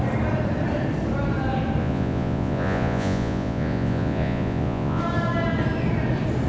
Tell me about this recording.
A popular community pool is packed on the first sunny day of spring vacation. Major elements: * Kids yelling, running, playing, splashing, jumping in, * Lifeguards trying to keep order, * Diving board, * Water basketball game, * Parents in the water & on deck, * The whoosh of the air circulation system